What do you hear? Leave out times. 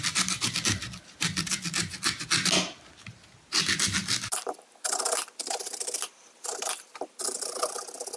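Kitchen knife shaving and scraping the husk off a young Thai coconut in short strokes, broken up by abrupt silences.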